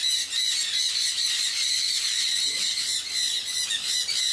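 Indian ringneck parakeets squawking: a continuous stream of short, harsh, high-pitched calls in quick succession.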